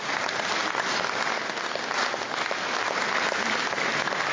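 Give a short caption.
Audience applauding, a steady, unbroken round of clapping.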